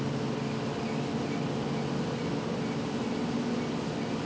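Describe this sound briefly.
Cabin running noise of a ZiU-682G trolleybus on the move: a steady electric traction-motor hum with several held tones over tyre and road noise.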